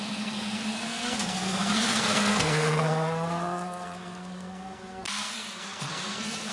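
Rally car engine passing at speed on a dirt stage, revving hard; its note drops sharply as it goes by about three seconds in, then fades, with another car's engine audible again near the end.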